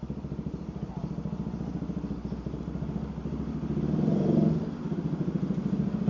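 Kawasaki Bajaj Rouser RS200 motorcycle's single-cylinder engine running as the bike is ridden at low speed, with the throttle opened a little about four and a half seconds in and again near the end.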